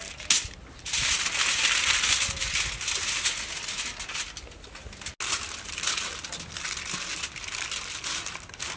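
Aluminium foil crinkling and rustling as it is folded and rolled tightly around a parcel by hand, in irregular bursts.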